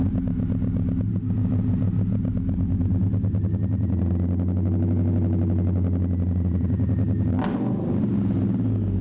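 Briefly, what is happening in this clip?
Whipple-supercharged 6.2-litre V8 of a 2013 Ford SVT Raptor running through long-tube headers and a Magnaflow-muffled Roush exhaust, revved several times, the pitch rising and falling between steady running.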